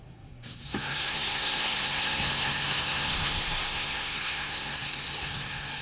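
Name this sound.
sizzling oil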